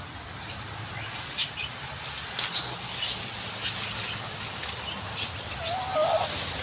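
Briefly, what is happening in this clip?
Sparse light rustles and clicks among leafy bean plants over a low steady hum.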